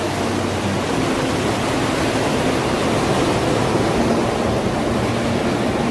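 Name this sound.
ocean waves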